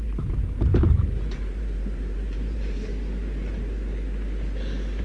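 A steady low hum, with a brief cluster of knocks and thumps about a second in. No piano is playing.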